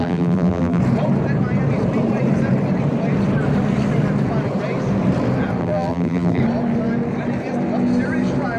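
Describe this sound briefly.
NASCAR Sprint Cup stock cars' V8 engines running steadily at low speed as the field rolls along pit road, with crowd voices throughout.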